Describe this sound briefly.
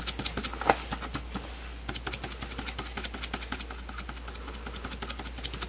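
Paintbrush stippling lacquer paint onto foam board: faint, quick, scratchy dabs of the bristles, with a few louder clicks now and then, over a low steady hum.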